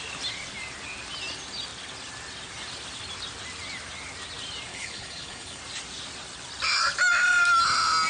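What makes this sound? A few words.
rooster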